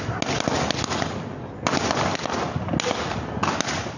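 Firecrackers going off in quick, irregular strings of sharp cracks in a burning New Year's effigy, with a short lull about one and a half seconds in before the bangs pick up again.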